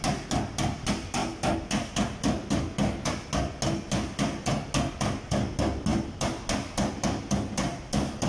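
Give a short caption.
Body hammer tapping on a car's sheet-metal door panel to work out a dent: a few irregular blows.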